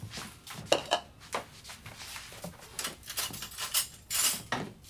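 Kitchen clatter: bowls and utensils clinking and knocking on a counter, in an irregular run of sharp clicks, with a longer noisy scrape about four and a half seconds in.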